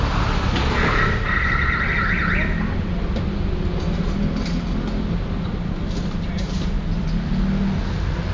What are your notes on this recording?
Sitting on the corner street, Traffic Sound